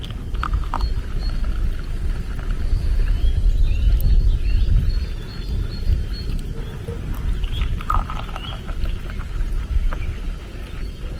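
Wind rumbling on the microphone outdoors, with faint bird chirps and a few light clinks of glassware as tea is poured into a tea glass on a saucer.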